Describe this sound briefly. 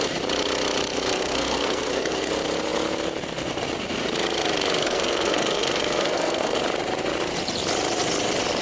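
Go-kart engine running hard under the driver, its pitch rising and falling several times as the throttle is opened and eased off.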